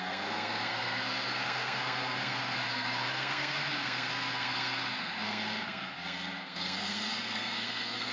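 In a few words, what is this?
car engine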